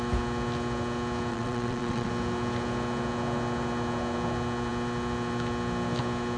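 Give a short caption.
Steady electrical mains hum, a low buzz with a ladder of higher overtones that does not change, typical of the ballasts of floodlights over a tennis court.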